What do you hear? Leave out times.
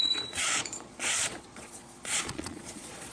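Leather lace being pulled through the lacing holes of a baseball glove's palm.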